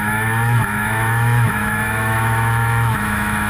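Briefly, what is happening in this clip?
Racing motorcycle engine heard on board at race pace, its pitch swinging up and down with the throttle through the corners.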